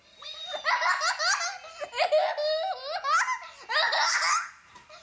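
A young boy laughing hard and high-pitched in three fits, each a quick run of rising and falling whoops, with short pauses between.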